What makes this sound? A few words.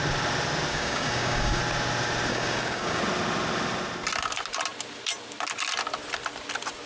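tool handling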